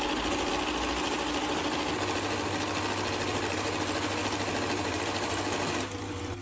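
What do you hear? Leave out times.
XD-6000 value-counting banknote counter running a stack of US dollar notes through at speed.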